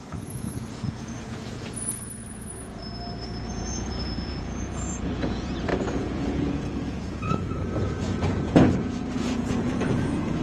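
MAZ 203.065 city bus running, its engine rumble growing steadily louder. There are a few short high squeals in the first half and one sharp burst about eight and a half seconds in.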